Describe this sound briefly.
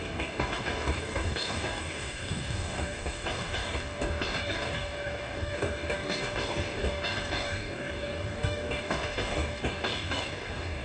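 Passenger coaches of a departing train rolling past, their wheels clicking in repeated groups over the rail joints under a steady rumble.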